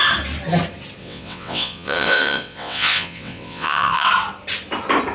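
Pomeranian puppies yapping: a string of short, high yaps at uneven intervals.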